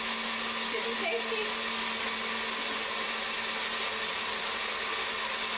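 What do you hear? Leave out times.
Small personal countertop blender running steadily as it blends ice and coffee: an even, loud whir over a low steady motor hum.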